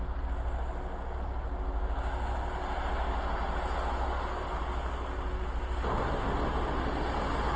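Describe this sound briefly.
A dense, steady rumbling noise drone over a constant low hum.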